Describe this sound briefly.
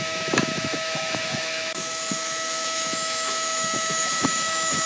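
Hammer striking a wooden block laid on a heavy hardwood board, knocking the board down onto its leg joint.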